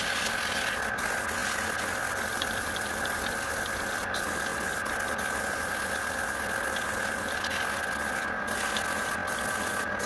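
Airbrush spraying paint with a steady hiss that cuts off briefly several times as the trigger is let go, over a steady motor hum.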